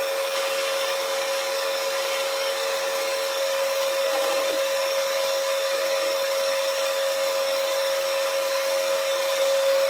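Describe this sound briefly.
Vertical milling machine running a carbide end mill to cut a slot in a metal block: a steady whine throughout.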